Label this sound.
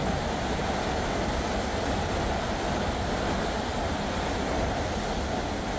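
waterfall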